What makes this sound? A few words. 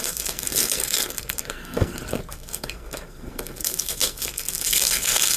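plastic packaging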